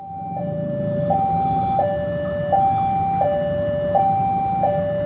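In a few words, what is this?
level crossing alarm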